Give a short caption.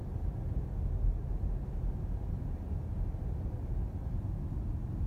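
Steady low rumble of tyre and road noise inside the cabin of a Tesla Model S 85D cruising at about 60 mph, with no engine sound.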